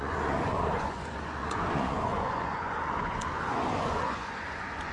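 Highway traffic passing close by: tyre and engine noise swelling and fading as vehicles go past, easing off a little about four seconds in.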